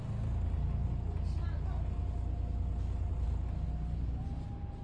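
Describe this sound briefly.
Cabin sound of a VDL SB200 Wright Pulsar 2 single-deck bus under way: a continuous low engine and road drone with a faint whine that shifts slightly in pitch, and a few short knocks and rattles from the body.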